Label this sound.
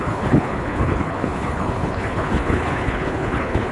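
jet airliner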